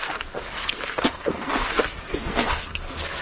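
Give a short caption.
A steady, high-pitched insect drone over a low rumble.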